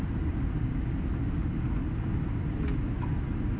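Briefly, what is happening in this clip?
Steady low cabin noise inside a Boeing 737-800 in descent, heard at a window seat: the CFM56 turbofan engines and the airflow over the fuselage, even throughout.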